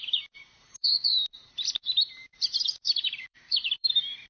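Songbirds chirping and singing, a rapid run of short high notes and trills, with a few faint clicks near the middle.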